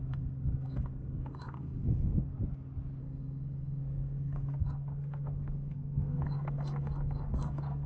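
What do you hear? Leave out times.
Steady electric hum of a boat's trolling motor.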